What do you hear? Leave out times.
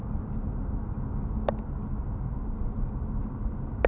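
Engine and road noise heard inside a moving car's cabin: a steady low rumble.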